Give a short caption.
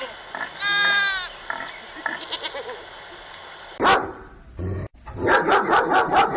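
A string of short animal-sound clips cut one after another, each stopping suddenly.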